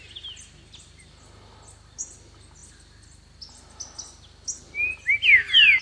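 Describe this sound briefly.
Green-winged saltator (trinca-ferro) singing loud phrases of clear, quick whistled notes.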